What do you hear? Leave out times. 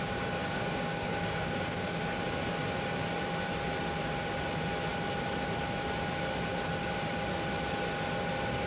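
Boeing 737-800 turbines running steadily while the airliner stands on the apron: an unchanging turbine whine, with several held high tones over an even rush.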